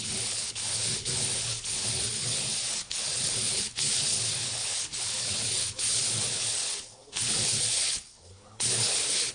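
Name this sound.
spray gun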